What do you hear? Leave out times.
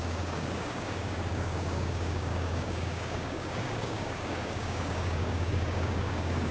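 Steady rush of water as the ferry Coho's bow cuts through the sea and throws up spray, with wind on the microphone.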